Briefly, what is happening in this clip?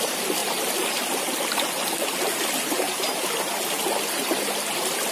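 Small, shallow creek flowing steadily over rocks: a constant, even wash of running water.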